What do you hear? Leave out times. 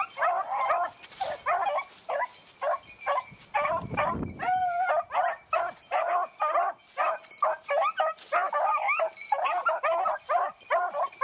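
A pack of beagles baying and yelping in a nearly unbroken stream of overlapping calls as they trail a rabbit.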